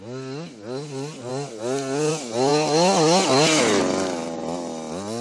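HPI Baja 5T 1/5-scale RC truck's small two-stroke petrol engine revving in quick, repeated blips. It is loudest about three seconds in as the truck passes close, then drops in pitch and gets quieter as it drives off, and starts blipping again near the end.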